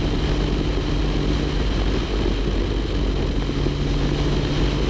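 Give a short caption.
Onboard sound of the Exocet Off-Road's turbocharged Mazda Miata 1.8-litre four-cylinder under power on track, under heavy wind and road rumble in the open cockpit.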